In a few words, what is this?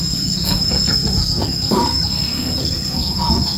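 insects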